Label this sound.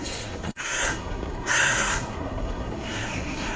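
crow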